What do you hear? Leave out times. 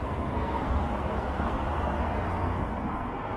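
Street traffic: a motor vehicle passing close by.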